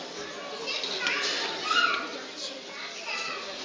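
Young children chattering and calling out over one another, with one louder high-pitched call about halfway through.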